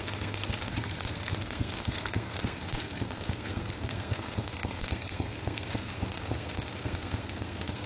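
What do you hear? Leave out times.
Flour-coated paneer cubes shallow-frying in hot oil on a flat tawa: a steady sizzle with many small crackling pops.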